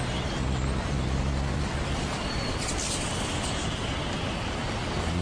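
Hovering hummingbirds' wings humming low and unevenly, fading and swelling, over a steady hiss.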